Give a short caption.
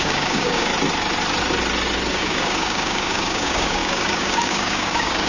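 Isuzu Elf minibus engine running at idle under a steady rushing noise.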